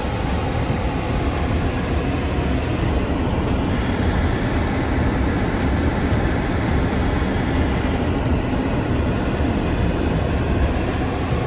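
A BMW's engine idling cold at about 1,000 rpm, heard from inside the cabin as a steady low hum under an even rush of noise.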